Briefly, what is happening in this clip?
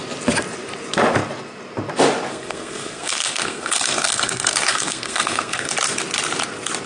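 Plastic wrappers of 2020 Donruss football card packs crinkling and tearing as the packs are handled and opened, in irregular rustling spells with a couple of brief lulls.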